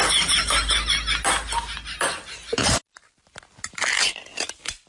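Table tennis ball clicking off paddles and bouncing, the clicks thinning out and fading over about three seconds. After a sudden cut, a few light clicks and a short rustle as a lid is peeled off a small cup.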